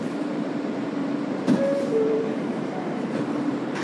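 Steady hum inside a stopped R143 subway car as its doors close: a knock, then a two-note descending door chime about two seconds in, and the doors thudding shut near the end.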